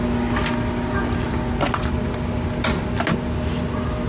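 Lamborghini Huracán clicking instead of cranking when a start is tried: a few sharp, irregular clicks about a second apart over a faint steady electrical hum. This is the no-start condition that the crew thinks most likely comes from a cut wire or a bad ground.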